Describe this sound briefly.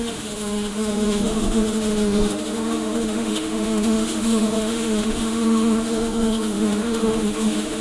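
A honeybee hive buzzing: a dense, steady drone of many bees' wingbeats, with overlapping hums that waver slightly in pitch.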